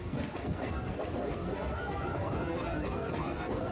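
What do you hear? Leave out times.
Electric suburban local train running, heard from inside the coach: a dense rumble with rattling from the carriage and wheels.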